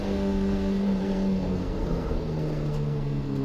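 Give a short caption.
Mk1 Ford Escort race car engine heard from inside the stripped cabin, running hard under load.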